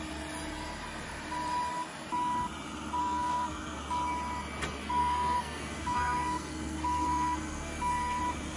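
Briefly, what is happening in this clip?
Bobcat E55 mini excavator's travel alarm beeping at an even pace over its running diesel engine, with the tractor's engine running alongside.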